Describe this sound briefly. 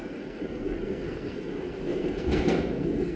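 R160 New York City subway car running at speed through a tunnel, heard from inside the car: a steady rumble of wheels on rail, broken by occasional sharp clacks over rail joints.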